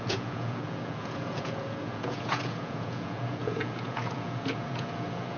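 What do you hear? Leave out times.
Restaurant kitchen sounds.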